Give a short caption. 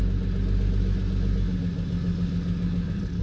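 Jeep Wrangler running through a glasspack muffler with no catalytic converter, a steady low exhaust note as it drives slowly out of the shed.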